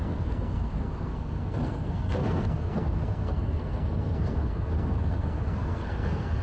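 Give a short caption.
A vehicle on the move.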